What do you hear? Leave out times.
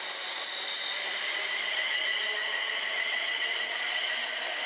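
ScotRail Class 380 electric multiple unit pulling away from the platform, its traction motors whining and climbing in pitch as it gathers speed over the rumble of wheels on rail.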